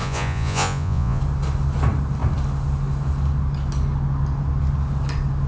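Handling noise from a phone camera being picked up and carried: scattered clicks and knocks over a steady low hum.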